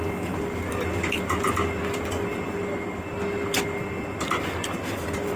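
Close-up eating sounds: fingers mixing rice and curry on a plate, and chewing, heard as scattered short wet clicks and smacks, a small cluster about one and a half seconds in, over a steady faint hum.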